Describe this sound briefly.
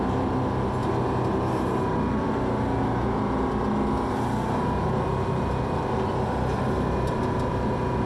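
Koehring 440 dragline's engine running steadily as the machine digs, heard loud from inside the operator's cab. Its pitch dips and recovers a few times as the bucket is hoisted, swung and cast.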